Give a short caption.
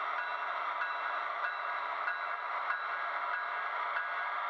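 HO scale model coal train running along the track behind a BNSF diesel locomotive model: a steady, even running noise with a few constant tones and almost no bass.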